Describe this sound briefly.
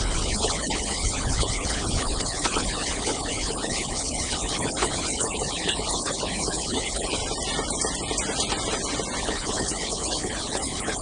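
Steady rain falling on roofs and ground, with many small drops ticking close by; it slowly grows quieter.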